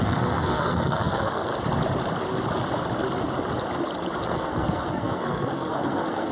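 Steady rush and splash of lake water against the hull of an inflatable boat under way.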